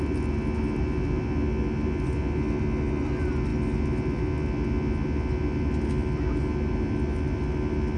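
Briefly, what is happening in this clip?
Airbus A321's CFM56-5B turbofan engines heard from inside the cabin in the climb: a loud, steady rumble carrying many steady whining tones, the buzz of the fan at climb thrust.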